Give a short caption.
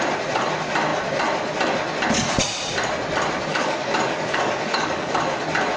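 Hit-and-miss stationary engine running.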